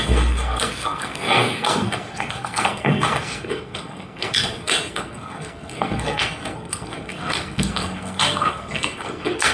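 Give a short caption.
Close-up eating sounds: chewing and lip smacks from two people eating rice by hand, heard as irregular soft clicks and smacks, a few of them louder.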